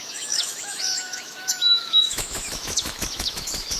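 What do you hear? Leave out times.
Birdsong ambience: many small birds chirping in quick, high, downward-sweeping notes, with a few longer whistled notes lower down.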